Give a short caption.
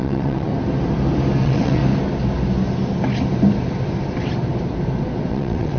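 A car's engine and road noise heard from inside the cabin, easing to a stop and pulling away again.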